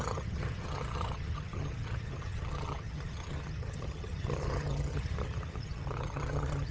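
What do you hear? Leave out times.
Orange tabby cat purring steadily close to the microphone, a continuous low rumble, with scattered light rustles and clicks over it.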